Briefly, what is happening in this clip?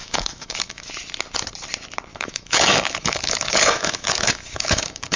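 Foil trading-card pack wrapper crinkling and tearing as a pack is opened by hand.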